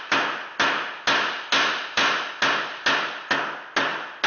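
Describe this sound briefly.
Small hand hammer striking a red-hot rivet on a flat-bar steel gate, shaping the rivet head.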